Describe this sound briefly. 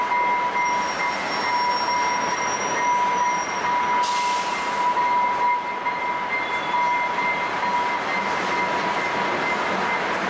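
A train rolling past with its wheels squealing on the rails.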